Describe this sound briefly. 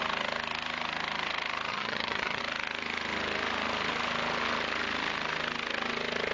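Light turbine helicopter coming in to land: steady rotor blade chop over the engine's running, continuing at full power after touchdown with the rotor still turning.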